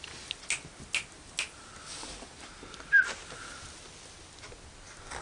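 Three sharp clicks about half a second apart, then one short, high-pitched yip from a Welsh x Border Terrier puppy, the loudest sound.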